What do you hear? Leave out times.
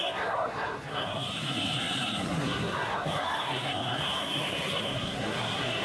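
Busy street traffic, engines running and vehicle horns honking.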